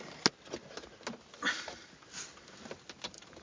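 Scattered sharp clicks and knocks, with a couple of brief scrapes, from a tool being worked in behind a BMW E46's plastic B-pillar trim panel to pry it away from the body.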